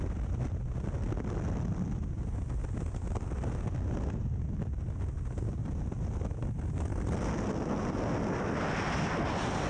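Loud wind rushing over a camera microphone during skydiving freefall, a steady buffeting rush. About seven and a half seconds in it turns hissier and brighter.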